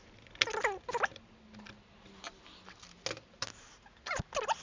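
Three short squeaks with bending pitch from a wall clock's parts being screwed and pressed together by hand, with a few light clicks and taps in between.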